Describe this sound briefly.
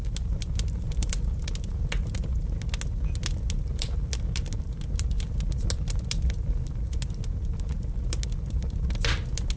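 Fire crackling: irregular sharp pops and crackles over a steady low rumble, with one louder pop late on.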